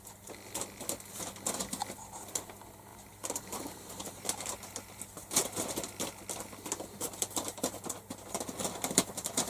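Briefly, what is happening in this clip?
Pigeons' feet shuffling and scratching on newspaper.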